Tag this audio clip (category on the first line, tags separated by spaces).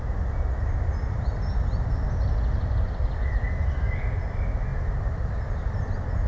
Soundscapes > Nature
meadow field-recording nature natural-soundscape soundscape alice-holt-forest raspberry-pi phenological-recording